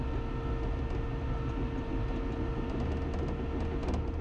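Cat D5N XL crawler dozer heard from inside the cab, its diesel engine running steadily under load while the blade pushes dirt, with a steady whine over the engine drone.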